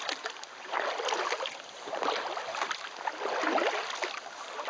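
Kayak paddle strokes: the paddle blades dipping into and pulling through the water, with small splashes and drips about once a second.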